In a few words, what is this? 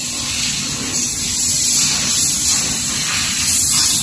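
hiss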